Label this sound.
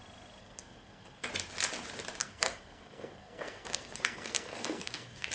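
plastic bag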